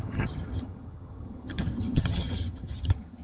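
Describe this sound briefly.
Handling noise from the camera being picked up and moved.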